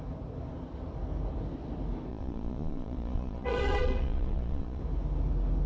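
A single short vehicle horn toot, about half a second long, nearly four seconds in, over a steady low rumble.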